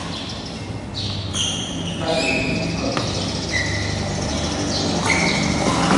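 Badminton rally: shoes squeak on the court floor in short, high chirps, and there are sharp racket hits on the shuttlecock, one near the start and another about three seconds later.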